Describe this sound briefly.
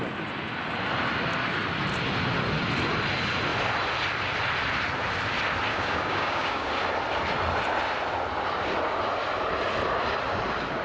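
Boeing 737-300 freighter's CFM56 jet engines running loud as the airliner rolls along the runway.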